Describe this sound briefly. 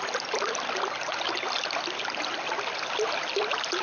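Water trickling and gurgling, with many small drips and plinks.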